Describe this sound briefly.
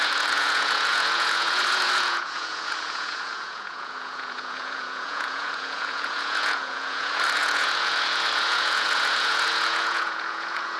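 Dirt modified race car's engine heard from onboard as it laps a short dirt oval.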